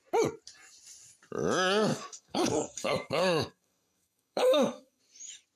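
Dog "talking": a run of six short vocal calls that bend up and down in pitch, the longest about two seconds in, with three quick ones after it and a last one near five seconds.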